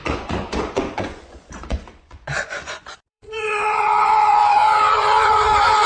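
A quick run of sharp clicks or taps for about two and a half seconds, then, after a brief silence, a loud, long, steady cry that lasts about three seconds and drops in pitch as it ends.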